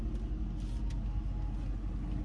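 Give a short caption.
Car idling steadily, heard from inside the cabin.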